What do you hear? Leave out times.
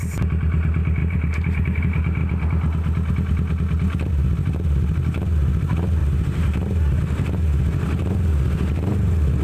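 Kawasaki ER-6f's parallel-twin engine running through an aftermarket F2Racing full-system exhaust, idling steadily.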